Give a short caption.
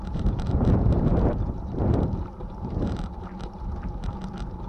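Wind buffeting the microphone of a bicycle-mounted camera while riding, with the tyres crunching over a gravel path and frequent short clicks and rattles from the bike.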